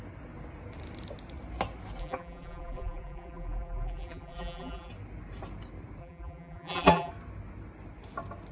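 A steel fork poking boiled chicken pieces, its tines clinking and scraping on a steel plate in scattered sharp clicks and short scratches. The loudest clink comes about six and a half seconds in.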